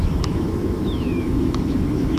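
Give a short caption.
Low steady outdoor rumble with a few faint bird chirps.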